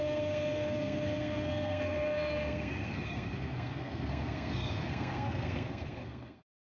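Diesel locomotive horn sounding one long steady blast of about three and a half seconds as the train approaches, over a continuous low rumble; the sound cuts off suddenly near the end.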